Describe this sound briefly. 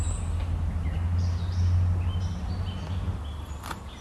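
Small birds chirping throughout, over a low rumble that comes and goes.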